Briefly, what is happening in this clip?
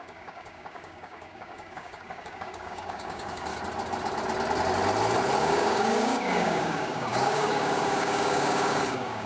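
Big Bud 16V-747 tractor's Detroit Diesel 16V92T, a turbocharged and supercharged 16-cylinder two-stroke diesel, running and revving.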